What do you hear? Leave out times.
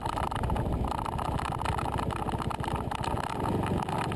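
Motor scooter riding along a road: engine and wind rush on the mounted camera, easing off steadily as the scooter slows toward a stop.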